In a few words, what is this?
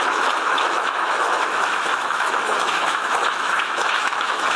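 crowd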